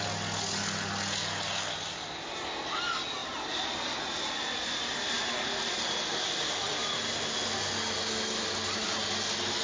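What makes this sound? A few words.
light aircraft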